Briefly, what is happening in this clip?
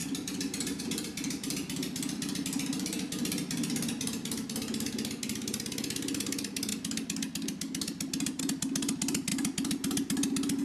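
Citroën 2CV Charleston's air-cooled 602 cc flat-twin engine running on a test bench after a service.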